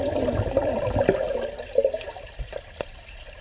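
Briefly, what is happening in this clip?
A diver's exhaled air bubbling out of a mini scuba tank's regulator, heard underwater.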